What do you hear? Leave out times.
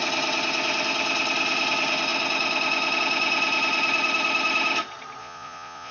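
Texturing tool cutting a spinning walnut acorn-box cap on a wood lathe, giving a steady pitched buzz with many overtones as it puts a ripple texture into the wood.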